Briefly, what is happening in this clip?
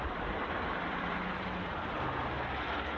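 Shacman 8x4 dump truck driving past, its diesel engine running steadily with tyre and road noise; the engine note shifts in pitch a couple of times.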